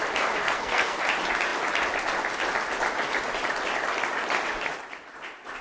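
Audience applauding, steady at first, then thinning out and dying down about four and a half seconds in.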